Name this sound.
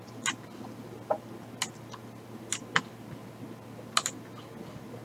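computer mouse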